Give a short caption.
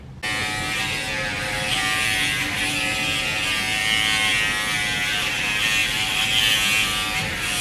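Electric shaver buzzing steadily as it is run over the legs.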